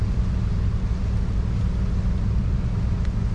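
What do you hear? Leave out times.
Container ship ARA AMSTERDAM's engine giving a steady low drone as the ship passes along the canal.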